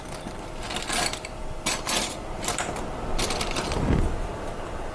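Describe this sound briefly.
Irregular light clicks and taps from a smartphone and a small prying tool being handled on a workbench mat.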